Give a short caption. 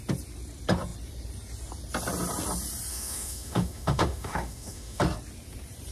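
Aerosol degreaser can spraying in hissing bursts.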